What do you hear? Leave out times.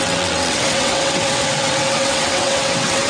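Prolux X8 Elite backpack vacuum running steadily: a motor whine over the rush of air.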